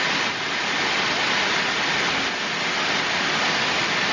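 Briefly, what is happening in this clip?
Ceccato Aquarama Stargate S7 rollover car wash gantry running over a car.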